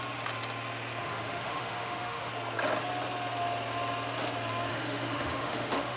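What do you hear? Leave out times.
Wheeled forestry harvester working.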